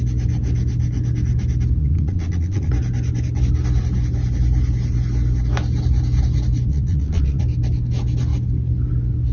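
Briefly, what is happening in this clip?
Koh-i-Noor Hardtmuth Tri-Tone coloured pencil scratching across paper in rapid back-and-forth scribbling strokes, with a faint steady low hum underneath.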